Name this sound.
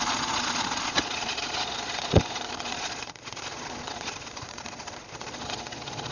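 ultrasonic cleaner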